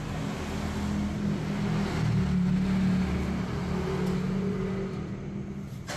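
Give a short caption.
Toyota Avanza's engine running through a newly fitted aftermarket racing exhaust with a dry-type Spoon Sport-style muffler, giving a deep bass exhaust note.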